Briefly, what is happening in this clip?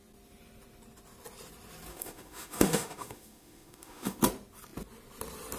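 Hands handling and opening a taped cardboard box: scattered taps, scrapes and rustles of cardboard.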